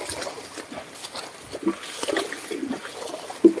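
A carabao pulling a wooden sled through knee-deep mud, with uneven squelching and splashing from its hooves and the sled.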